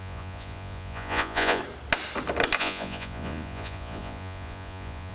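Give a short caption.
Light clicks and knocks of a machined metal oil catch can and its mounting bracket being handled and seated among engine-bay parts, in a few short clusters over a steady low hum.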